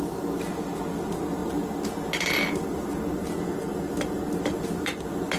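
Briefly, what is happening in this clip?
Hand hammer striking a hot round steel bar on the edge of an anvil, downward glancing blows curling the tip of the taper.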